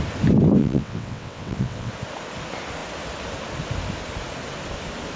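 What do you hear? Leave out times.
Wind gusting on the microphone in several low bursts.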